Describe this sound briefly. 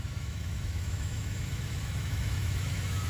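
CSX diesel freight locomotive approaching, its engine a steady low rumble growing louder, while its air horn sounds the grade-crossing signal.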